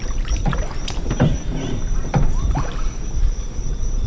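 Small fishing boat knocking and rocking in the water as an angler fights a hooked fish: a low rumble with a few scattered knocks, and a thin steady high tone.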